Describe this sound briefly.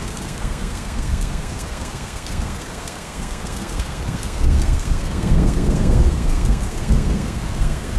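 Steady rain falling with rolling thunder.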